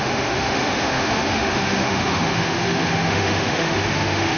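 Steady outdoor background din: an even rushing noise with a low hum beneath it, starting abruptly at the very beginning.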